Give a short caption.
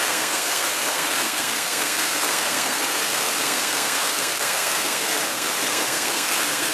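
Waterfall spilling onto rocks and a shallow pool, a steady rushing hiss.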